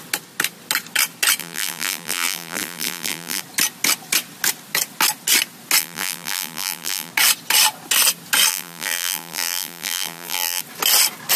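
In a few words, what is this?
hoe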